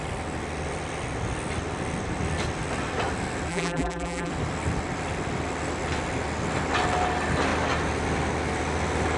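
Restored tram running along the track: a steady low running noise, with a few clicks and knocks from the wheels on the rails and a brief whine about six and a half seconds in.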